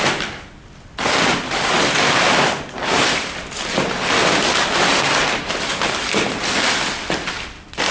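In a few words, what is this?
paper tearing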